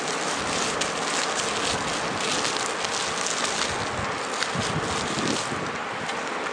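Plastic bubble wrap crinkling and rustling as hands unwrap a small packaged battery, a dense crackle that eases off about five and a half seconds in.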